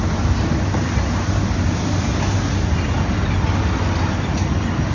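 A steady low hum with a constant rumble of background noise, even throughout and without distinct knocks or clicks.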